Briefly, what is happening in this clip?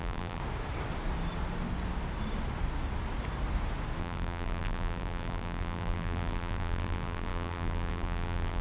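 Steady road traffic noise: a continuous rumble of passing cars with no sharp events.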